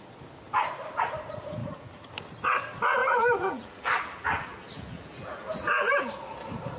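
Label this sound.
dog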